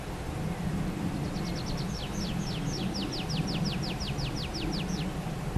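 Small songbird singing one phrase: a trill of about twenty quick down-slurred notes, faint and quickening at first, then a steady run of about six notes a second lasting some three seconds. A steady low rumble of background noise lies underneath, with a short knock near the end.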